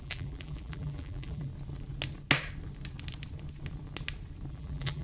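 Fire crackling and popping over a steady low rumble, with one much louder crack about two and a half seconds in.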